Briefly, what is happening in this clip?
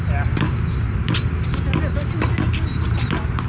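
Tennis ball rally on a hard court.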